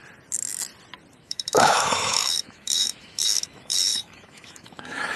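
Fishing reel being wound in short spurts of ticking, retrieving line that a fish has just snapped off. About one and a half seconds in there is one louder, fuller noise, and near the end a fainter rustle.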